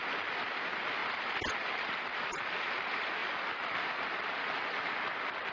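Studio audience applauding loudly and steadily: the big reception for a mystery guest they know on sight.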